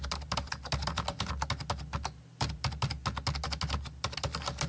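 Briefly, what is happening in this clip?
Computer keyboard typing.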